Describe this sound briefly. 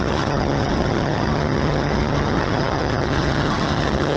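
Small surf breaking and foam washing through the shallows, with wind buffeting the microphone.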